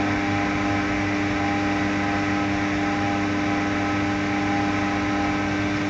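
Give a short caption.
1512F3 CNC vertical turning lathe running, a steady machine hum and whine of several held tones.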